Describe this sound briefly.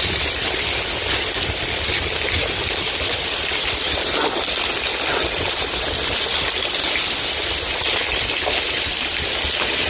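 Diced bacon sizzling steadily in its own fat on an electric griddle, with scattered small pops.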